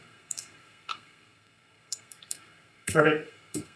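Computer mouse clicks: a few single clicks, then a quick run of several clicks about halfway through and another sharp click near the end.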